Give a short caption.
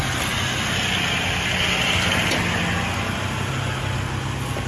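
Toyota LandCruiser 76 and 80 four-wheel drives crawling over a rocky track in low gear, their engines running at low revs. The engine drone grows louder as the vehicles come close, with a few knocks mixed in.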